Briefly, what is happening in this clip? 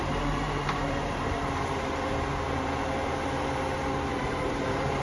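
Side-loader garbage truck's engine and hydraulics running steadily while its automated arm lifts a wheelie bin, tips it into the hopper and lowers it back.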